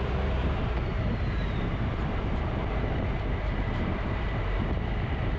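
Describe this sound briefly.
Motorcycle engine and wind rush while riding along a road.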